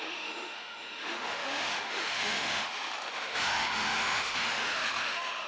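Toyota Autana (Land Cruiser 80-series) 4x4 engine revving hard at full throttle as it ploughs through deep mud, in two surges: one about a second in and a louder one from a little past the middle.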